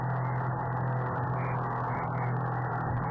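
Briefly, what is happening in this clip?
Speedboat engine running at a steady speed, a constant drone that holds its pitch, with wind and water rushing past the hull.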